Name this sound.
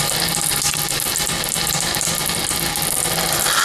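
urination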